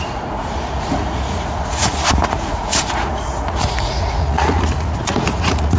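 Footsteps on a bare concrete floor: a run of hard, irregularly spaced steps and knocks beginning about two seconds in, over a steady low hum.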